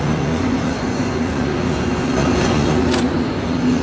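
Steady hum of a motor vehicle running, growing a little louder for about a second near the end, with a short click as it peaks.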